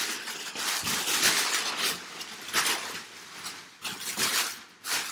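Brown kraft packing paper crinkling and rustling in a run of irregular crackling bursts as hands dig through it and pull crumpled sheets out of a cardboard box.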